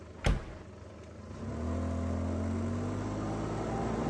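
A single sharp click about half a second in. Just over a second later a car engine starts and runs steadily, its note rising slightly in pitch.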